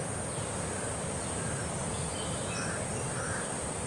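Steady, high-pitched drone of insects such as crickets or cicadas, with a few faint short chirps over a low background hum of outdoor ambience.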